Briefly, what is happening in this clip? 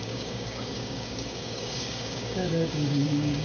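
Barbecue chicken thighs sizzling on a hot electric indoor contact grill as metal tongs lift them off.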